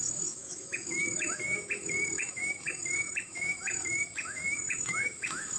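Insects shrilling in a steady high, pulsing drone, with a fast series of short chirps, about two a second, starting about a second in and turning to short rising notes near the end.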